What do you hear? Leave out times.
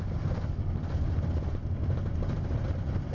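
Diesel engine and road noise of a 1999 Isuzu Cubic KC-LV380N city bus heard from inside the cabin while under way: a steady low drone.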